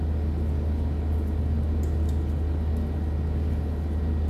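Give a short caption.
A steady low hum, with a few faint light clicks.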